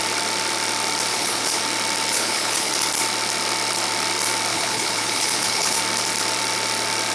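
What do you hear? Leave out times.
Film projector running: a steady motor hum and mechanical whirr of the film transport, with a constant thin tone and scattered faint ticks.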